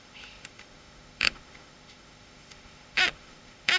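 Pliers working a nail out of a car tyre's tread: two short scraping sounds, then just before the end the nail comes free and air starts hissing loudly out of the puncture.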